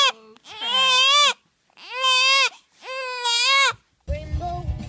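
A four-week-old baby crying hard in four wails, each under a second long, its pitch rising and then falling, with short breaths between them. About four seconds in, the cry cuts off to the steady low rumble of a car interior.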